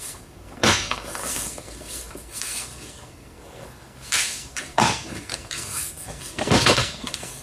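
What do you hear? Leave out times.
Plastic clips of a Peugeot 607 door trim panel being pressed home into the door: a string of irregular sharp knocks and clicks, with rustling of the panel and gloved hands between.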